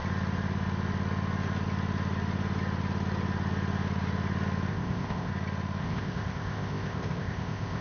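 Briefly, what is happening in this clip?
Tractor engine running steadily as it drives across the lawn, a constant low drone with no change in speed.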